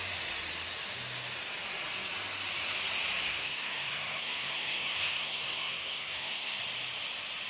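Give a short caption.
Gas cutting torch hissing steadily as it cuts through the steel top plate of an excavator's dipper arm, with a low hum coming and going underneath.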